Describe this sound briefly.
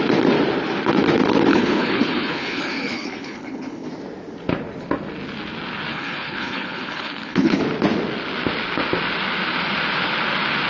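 Fireworks display.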